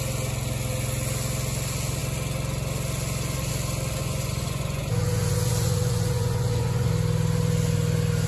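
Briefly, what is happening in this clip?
Toro Dingo compact tracked loader's engine running steadily while fine gravel spills from its bucket into plastic paver grids.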